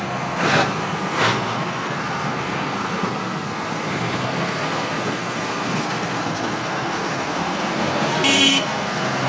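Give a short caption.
Tractor engines running as tractors move off.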